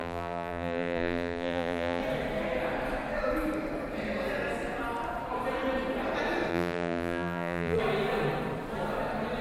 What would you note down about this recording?
Walk inside and outside the stadium, Buddhist Puja chanting voice, Binaural recordings, Zoom H4n+ Soundman OKM II